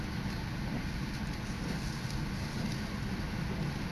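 Steady low rumble of an electric commuter train, heard from inside the carriage as it runs into a station.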